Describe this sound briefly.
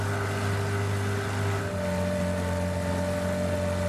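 A sailboat's inboard engine running at a steady speed while motoring.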